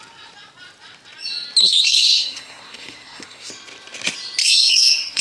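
Young parrot chicks giving loud, harsh, high calls, three of them, each about half a second long: one about one and a half seconds in and two near the end.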